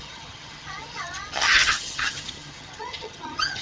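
A cat meows in short, bending calls, once about a second in and again about three seconds in. Between them comes a loud, short crunch of the cat chewing a pork trotter bone.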